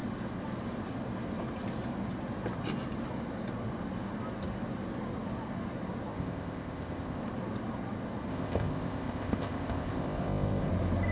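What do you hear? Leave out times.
Car engine idling, heard from inside the cabin as a steady low hum.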